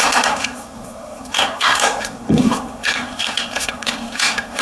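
Plastic clicks and taps from a toy-grade RC transmitter as two AA batteries are pushed into its battery compartment and the plastic cover is snapped back on: a string of sharp, irregularly spaced clicks.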